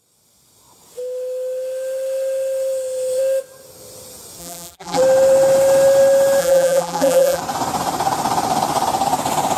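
Steam whistle of a small steam locomotive: one long steady blast, then after a cut a louder long blast and a short toot. Steam hissing follows the toot.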